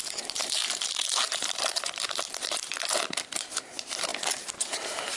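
Foil wrapper of a Pokémon trading card booster pack crinkling and tearing as it is torn open by hand, a rapid run of sharp crackles, with the cards slid out of the open pack.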